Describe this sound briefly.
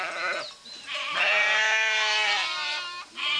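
Sheep bleating: a run of long, wavering bleats, about seven in a row, one after another with only short gaps between them.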